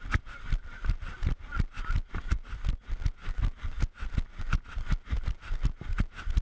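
A runner's footfalls: heavy thuds, about three a second, with the body-worn camera jolting at each stride.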